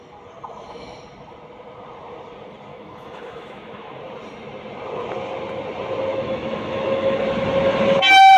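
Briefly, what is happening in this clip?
Indian Railways WAG-9H electric locomotive hauling an express train, approaching and growing steadily louder, with a steady tone over the running noise.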